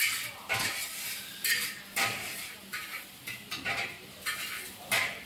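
A metal ladle striking and scraping a wok as noodles are stir-fried over a high gas flame, in quick irregular clangs about once or twice a second, with a steady sizzle underneath.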